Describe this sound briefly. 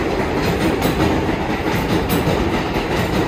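R188 subway train running along the track, wheels clattering over the rail joints. It stays loud and steady for most of the time.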